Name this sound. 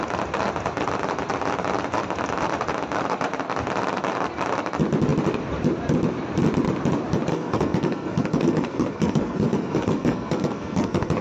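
fireworks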